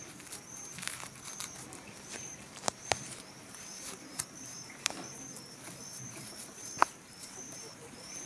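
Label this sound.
insect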